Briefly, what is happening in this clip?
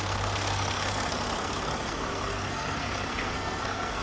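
Mercedes Sprinter 519 CDI's V6 diesel idling steadily with the bonnet open.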